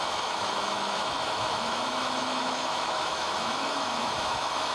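CNC wood router spindle running and cutting parts out of an MDF sheet, a steady loud whooshing whine with a faint low hum that shifts in pitch now and then.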